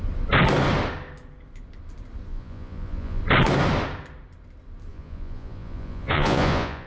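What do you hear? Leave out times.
Ruger AR-556 MPR, a 5.56 NATO AR-15 rifle, fired semi-automatic in slow single shots: about seven sharp reports.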